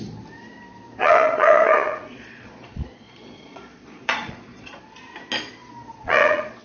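A dog barking indoors: a pair of short barks about a second in and another bark near the end, with a few light clicks of spoons on dishes between them.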